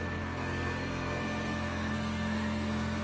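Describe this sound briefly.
A 1960 Hoover Convertible Model 31 upright vacuum cleaner running steadily, a high motor whine over a low hum and the rush of air.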